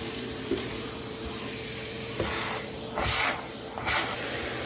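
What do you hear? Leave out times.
Henry canister vacuum running with a steady motor hum while its wand nozzle sucks along carpeted stair treads.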